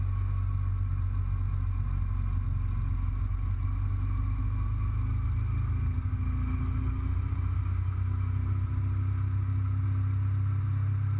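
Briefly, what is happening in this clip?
Cruiser motorcycle's engine running under way, heard from on board the bike.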